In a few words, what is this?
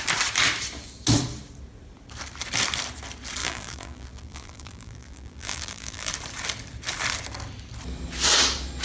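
chip bag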